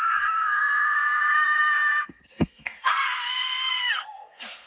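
A woman screaming with joy in celebration: one long, high scream held for about two seconds, a sharp knock, then a second scream that falls away, and a wavering cry beginning near the end.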